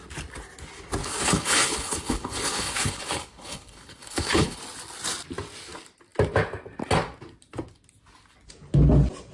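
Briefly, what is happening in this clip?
A cardboard box being handled and unpacked: packing tape slit with a utility knife and torn away, cardboard and packing rustling and scraping, with scattered knocks as the box and its contents are handled.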